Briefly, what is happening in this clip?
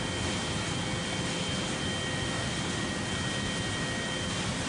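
Muller Martini Presto 1550 saddle stitcher running: a steady machine noise from its feeders and gathering chain, with a constant high whine through it.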